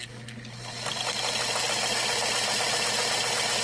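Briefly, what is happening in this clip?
Singer Model 237 sewing machine sewing a straight stitch under foot-pedal control.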